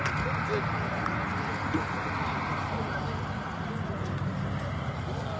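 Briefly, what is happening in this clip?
Indistinct chatter of a small group of people talking at once, with no single voice standing out.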